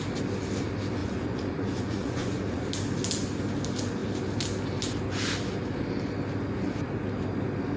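Soft, faint crackle of fresh shiso leaves being stacked and rolled by hand on a wooden cutting board, a few light rustles in the middle, over a steady low room hum.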